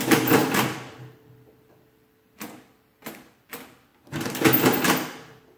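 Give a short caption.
Victor manual adding machine in use.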